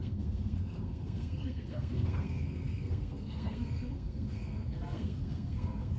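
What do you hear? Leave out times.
Vienna tram running steadily, heard from inside the passenger car: a continuous low rumble of the car and its wheels on the rails.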